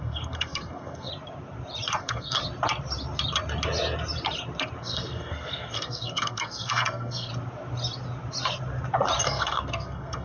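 Scattered light clicks and taps of metal on metal as a roller rocker arm is worked into place by hand on a 3.6 L Pentastar V6's valvetrain.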